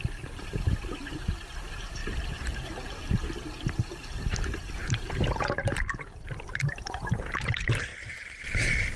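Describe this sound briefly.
River water heard underwater through an action camera's housing: a muffled low rush with gurgling bubbles and scattered small clicks.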